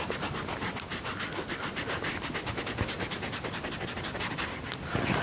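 An eraser scrubbing out pencil lines on lined paper with rapid back-and-forth strokes, about six a second. A few louder knocks come near the end.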